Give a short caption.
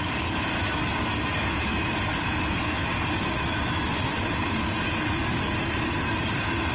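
Empty narrow-gauge coal train rolling steadily past at speed: a continuous rumble of wagons on the rails, with steady ringing tones over it.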